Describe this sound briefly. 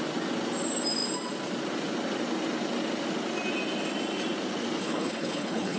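Steady street traffic noise.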